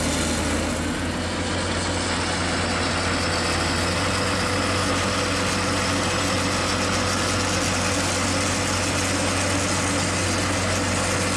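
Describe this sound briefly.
Diesel engine of a John Deere tractor running steadily while the tractor is stuck in deep mud.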